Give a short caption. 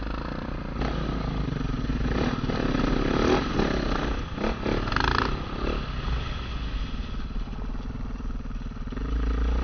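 Dirt bike engine running under load, its note rising and falling with the throttle.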